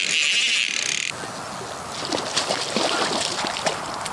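Fly reel's drag buzzing as a hooked trout pulls line off, stopping sharply just over a second in. After that come scattered faint ticks and small splashes.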